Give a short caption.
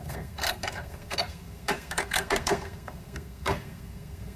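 Hand socket driver loosening the 7/16-inch nuts on the tonneau cover's aluminium rail bolts.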